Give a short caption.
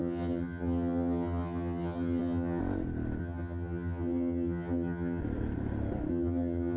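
Dirt bike engine running under throttle, its pitch rising and falling as the rider works the throttle and gears.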